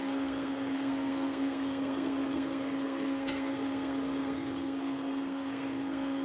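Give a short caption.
Pakoras deep-frying in a wok of hot oil with an even sizzle, over a steady electric hum and high whine from the portable electric cooktop.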